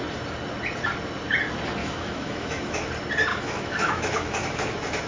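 Imperial Shih Tzu puppies giving a handful of short, high squeaks and whimpers as they play, with scattered soft clicks of paws on the tile floor.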